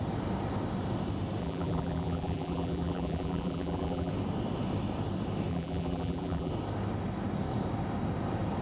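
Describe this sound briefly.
Cessna 172's piston engine and propeller droning steadily, heard from inside the cockpit together with the rush of air over the cabin.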